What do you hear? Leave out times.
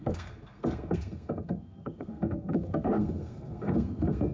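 Tent fabric rustling and fibreglass tent poles knocking and scraping close to the microphone as a pole is worked into the tent.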